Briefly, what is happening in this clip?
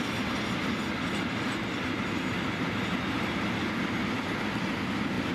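Container freight train wagons rolling past at speed, a steady rumble of steel wheels on the rails with clickety-clack over the rail joints.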